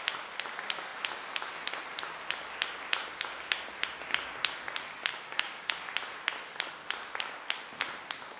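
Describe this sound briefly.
Audience applauding steadily for the whole stretch, with one nearby pair of hands clapping louder and fairly evenly above the rest.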